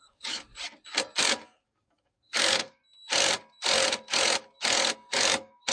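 DeWalt cordless driver with a socket, run in short trigger pulses to spin on and snug a 3/4-inch nut on the tractor's three-point hitch linkage. A few quick blips come first, then, after a short pause, a run of about seven evenly spaced whirring bursts, roughly two a second.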